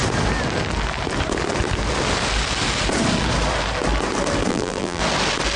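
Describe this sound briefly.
Aerial fireworks going off in a continuous barrage of bangs and crackling.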